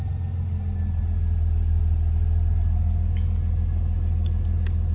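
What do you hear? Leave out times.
Lexus IS300's turbocharged 2JZ-GE inline-six idling steadily just after starting, running on an AEM standalone ECU, heard from inside the cabin.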